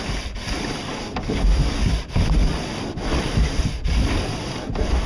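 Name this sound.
sanding block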